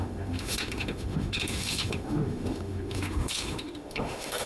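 Clear plastic clothes hangers clicking and clacking against each other and along a metal clothes rail as dresses are pushed aside one at a time. The clicks come irregularly, the loudest about three and a half seconds in and a cluster just before the end.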